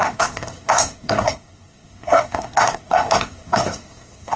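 Toy cars being handled on a bed: a string of short, uneven clicks and clatters with brief pauses between them.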